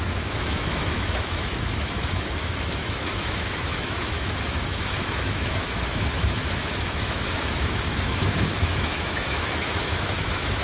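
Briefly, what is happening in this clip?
Heavy thunderstorm rain falling steadily: an even, unbroken hiss of drops with a low rumble underneath.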